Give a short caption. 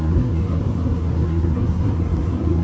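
Steady cabin noise inside a Boeing 757-200 in flight on descent: a low rumble of airflow and Rolls-Royce RB211 turbofans.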